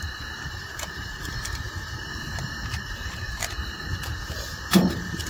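Wood fire crackling with scattered small pops over a low rumble of wind on the microphone. One louder knock about four and a half seconds in.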